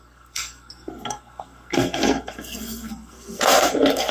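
Intermittent clicks, knocks and rustling from handling a steel cooking pot and kitchen utensils while spices are added. A sharp click about half a second in, and the loudest rustling burst near the end.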